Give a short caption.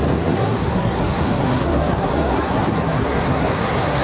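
Sea surf breaking and washing up the beach, a steady rush of water with wind buffeting the microphone.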